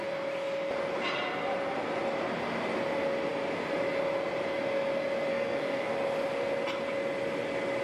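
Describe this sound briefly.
A two-layer blown film extrusion line running: an even machine drone with a steady whine over it.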